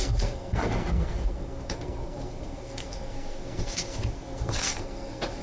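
Trading cards being handled and laid down on a tabletop: scattered light clicks and slides of card stock. There is a soft thump against the table at the start and another near the end.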